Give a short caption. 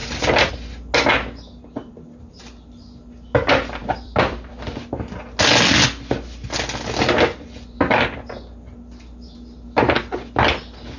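A deck of tarot cards being shuffled by hand.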